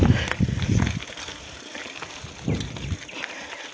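Mountain bike with knobby tyres rolling over a loose gravel dirt road, with scattered clicks and rattles. It is louder in the first second and quieter after.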